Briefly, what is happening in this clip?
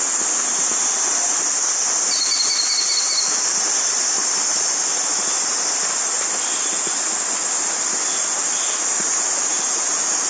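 Female Chinese sparrowhawk calling for her mate.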